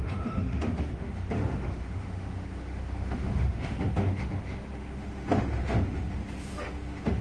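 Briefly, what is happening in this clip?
Side-loading recycling truck running at work, its engine and hydraulics humming steadily, with repeated sharp metal clanks and bangs from the loading arm and carts.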